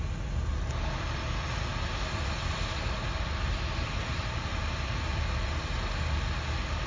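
Hot air rework station blowing a steady hiss of air over a circuit board, with a low fan rumble underneath; the hiss grows louder about a second in and drops back near the end.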